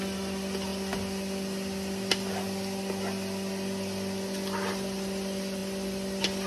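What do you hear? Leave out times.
A steady low machine hum from kitchen equipment, with a few short clicks and soft squishes as potato salad is mixed in a metal bowl.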